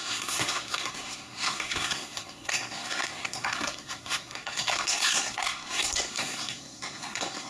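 Cardboard box inserts and plastic wrapping being handled: irregular rustling, scraping and sharp taps as a heatsink is lifted out of its packaging.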